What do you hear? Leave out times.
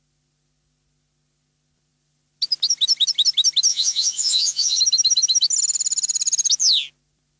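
European goldfinch singing.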